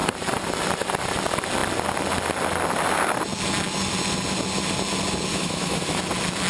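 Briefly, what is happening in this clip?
A quadcopter's brushless motors and 9-inch props humming in flight, the pitch rising and falling now and then with throttle, over a steady rush of air.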